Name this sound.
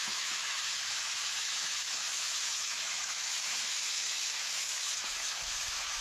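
frying food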